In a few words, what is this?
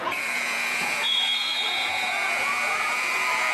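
buzzer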